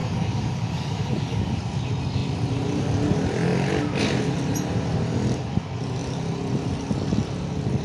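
Diesel train engine running, a low steady sound with a brief hiss about four seconds in.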